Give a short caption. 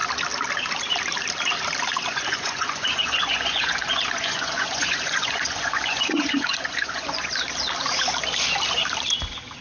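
Water trickling steadily in a shallow rocky stream.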